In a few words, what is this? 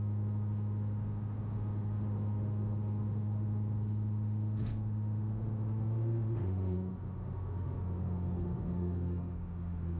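car exhaust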